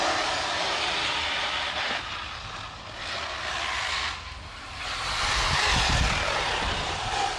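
Electric off-road RC trucks racing on a dirt track: the rush of their motors and tyres swells and fades as they pass, dipping twice, with low thumps about five and a half seconds in.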